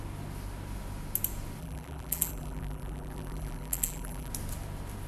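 Clicks of a computer mouse and keyboard, several in close pairs, over a steady low hum.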